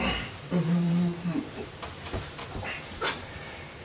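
A person's voice making a low, held 'mm' for under a second, about a second in, with faint rustling around it.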